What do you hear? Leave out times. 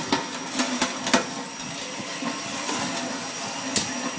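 Hand drill motor running steadily, turning a screw auger that carries metal swarf up a steel trough, with the chips scraping and clinking against the steel. Several sharp clicks.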